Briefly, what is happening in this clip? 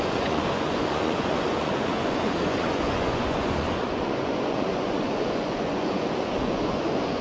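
Shallow river riffle flowing over cobbles: a steady rush of moving water with no change in level.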